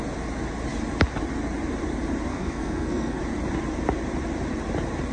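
Steady low rumble and rush of a paint spray booth's ventilation airflow, with a sharp click about a second in and a fainter one a few seconds later.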